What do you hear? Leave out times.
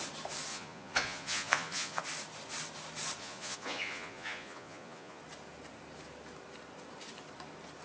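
Marble rolling pin rolling back and forth over soft dough on a silicone baking mat.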